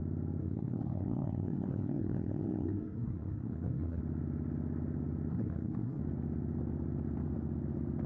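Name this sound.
motorcycle engine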